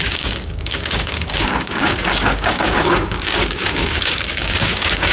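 Crinkling and rustling of plastic, in irregular crackles, as a large flexible plastic scraper is handled and pressed over a diamond painting canvas's clear protective film.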